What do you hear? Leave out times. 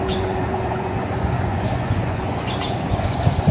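Small birds chirping.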